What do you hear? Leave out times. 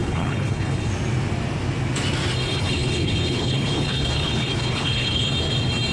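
Busy street traffic of motorbikes and cars: a steady rumble of engines and tyres.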